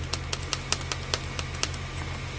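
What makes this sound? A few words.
glitter jar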